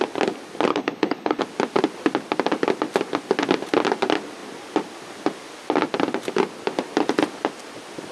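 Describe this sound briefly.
Fireworks display.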